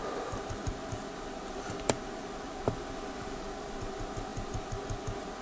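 Two sharp clicks of a computer mouse, about a second apart, over a steady room hum, with a run of soft low thumps in the second half.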